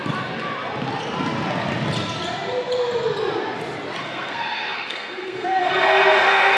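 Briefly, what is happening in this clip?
Live sound of a high-school basketball game in a gym: a basketball bouncing on the court under shouting voices of players and spectators.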